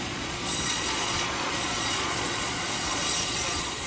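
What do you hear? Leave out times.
Band sawmill blade cutting lengthwise through a coconut-palm log: a steady hissing cut over the running machine.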